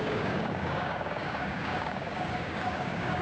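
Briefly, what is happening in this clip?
A diesel train passing close by, a steady rush of wheel and engine noise with faint engine tones, with wind on the microphone.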